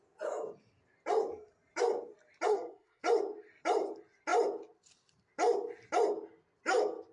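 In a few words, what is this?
dog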